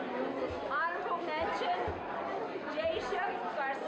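Chatter of several people talking at once, voices overlapping, with no single clear speaker.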